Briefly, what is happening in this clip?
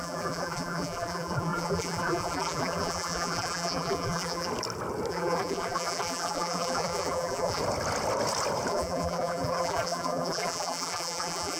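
Sea water splashing and lapping against a kayak's bow, with many small irregular splashes over a steady rush of water, and wind on the microphone.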